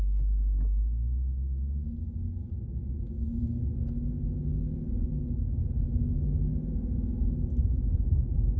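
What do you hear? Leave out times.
Car engine and road rumble heard from inside the cabin, low and steady throughout.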